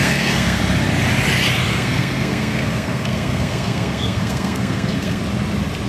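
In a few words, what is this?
motor scooter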